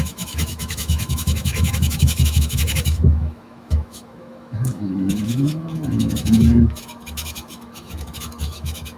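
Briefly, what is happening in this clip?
Pastel pencil scratching across gesso-coated cold-press watercolour paper in rapid, close strokes.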